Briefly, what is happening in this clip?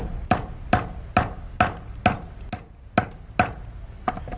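Hammer blows on a corroded iron beach find resting on a wooden stump, knocking the rust crust off it.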